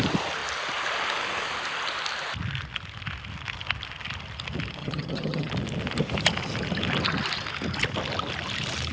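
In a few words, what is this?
kayak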